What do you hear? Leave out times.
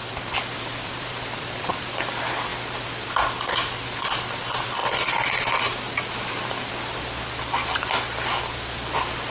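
Stiff cardboard photo mailer being handled and torn open: scattered sharp crackles and rustles.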